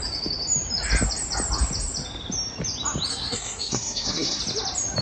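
Woodland songbirds singing: many short high chirps and phrases from several birds, with a quick trill of repeated notes near the end.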